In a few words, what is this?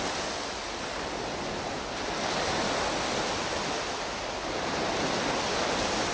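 surf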